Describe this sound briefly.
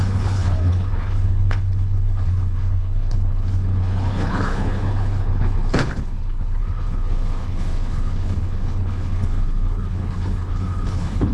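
Diesel earthmoving machine's engine running steadily under load, with irregular knocks and clunks throughout.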